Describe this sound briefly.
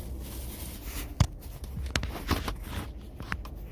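Crunching and chewing of a crispy fried chicken sandwich, mixed with knocks and rubbing as the phone filming it is handled and shifted.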